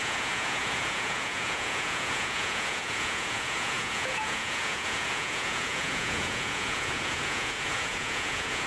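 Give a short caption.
Heavy rain falling on a sheet-metal roof and the wet street: a loud, steady hiss.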